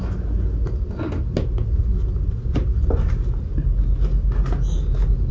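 Hands fitting the plastic air filter cover of a Honda CBF125 motorcycle over its screws: scattered light plastic clicks and knocks over a low steady rumble.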